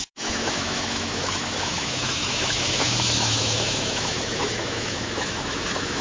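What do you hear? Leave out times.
Steady rushing of rain and floodwater running over a road.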